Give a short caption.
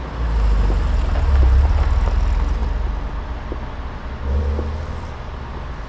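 Car noise.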